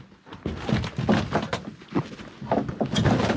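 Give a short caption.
Irregular crunching and swishing as someone climbs through deep snow and pushes past snow-laden conifer branches, a few louder strokes among quieter rustling.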